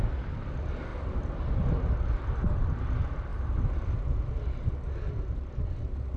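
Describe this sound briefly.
Wind rumbling on the microphone and road noise from a moving bicycle.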